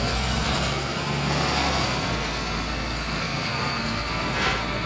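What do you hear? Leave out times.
Street traffic with the diesel engine of a Wright Gemini 2 double-decker bus.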